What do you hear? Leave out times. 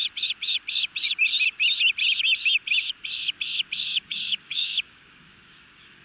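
Juvenile osprey food-begging at the nest.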